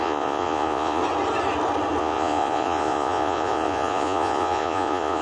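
Steady, loud roar of the Super Heavy booster's Raptor engines as Starship lifts off, a dense rumble that holds at an even level throughout.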